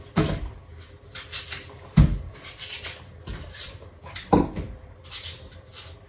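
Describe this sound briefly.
A kitchen knife cutting straight down through crisp fruit.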